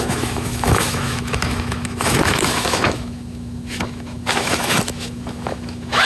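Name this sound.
zipper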